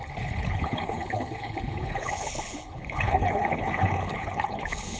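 Scuba regulator breathing underwater: exhaled bubbles gurgling and rumbling, with a short hiss of inhalation twice, about two seconds in and again near the end.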